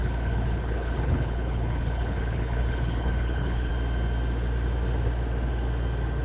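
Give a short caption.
LS MT235 compact tractor's diesel engine running steadily, heard close up, with a constant low drone and a few steady whining tones above it.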